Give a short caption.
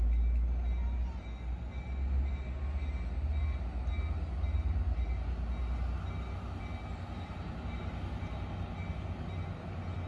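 Amtrak California passenger train standing at the platform, a steady low rumble.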